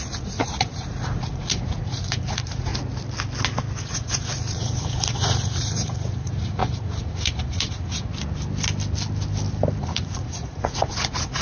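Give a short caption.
A dog biting bubble wrap.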